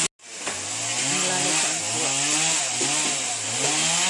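Small petrol engine revving up and down over and over, its pitch rising and falling every half second or so, broken by a brief cut near the start.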